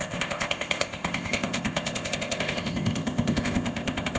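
Concrete breaker hammering on concrete, starting suddenly with rapid, even blows of about ten a second over a low steady drone.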